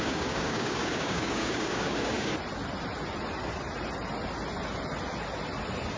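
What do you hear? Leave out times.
Loud, steady rush of floodwater pouring down a street in heavy rain.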